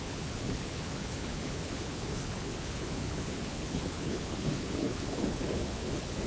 Bourguignons, France - Mole digging
This strange recording is simply a mole digging a tunnel. I saw a mound moving, so walking very cautiously, I put a contact microphone into the mound... and I heard it was working. Great ! As this, you can hear it digging (very deaf small sound) and after pushing the clay outside (noisy clay movements). And again and again and again. At the end of the recording, the microphone made a jump into the mound, collapsing !